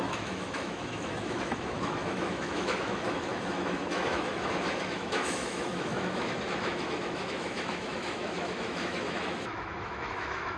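B&M hyper coaster train climbing its chain lift hill: a steady mechanical clatter of the lift chain and ratcheting anti-rollback, softening a little near the end.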